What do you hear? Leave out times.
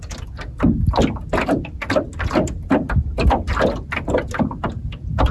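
Small waves lapping and slapping against the wooden hull of a sailing skiff under way, an irregular run of many small splashes and knocks over a low rumble.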